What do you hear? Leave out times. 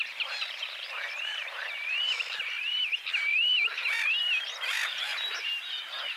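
Spring wetland chorus of frogs and birds: fast pulsed trills and chirps overlap throughout.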